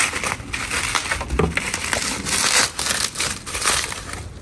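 Bubble wrap crinkling and crackling as it is pulled off a plastic part, in quick irregular crackles that die down near the end.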